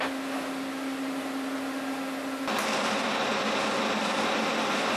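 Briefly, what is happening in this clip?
TIG welding arc on a steel vice handle.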